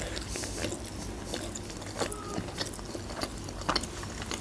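A person chewing a mouthful of manti dumplings close to the microphone: irregular soft mouth clicks and smacks.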